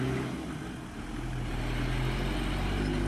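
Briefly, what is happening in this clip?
Bus diesel engine accelerating away.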